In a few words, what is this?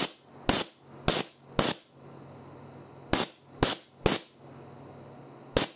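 air cannon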